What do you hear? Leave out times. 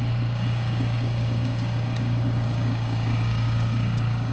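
Small Honda four-stroke outboard motor running steadily at slow trolling speed, an even drone with no change in pitch.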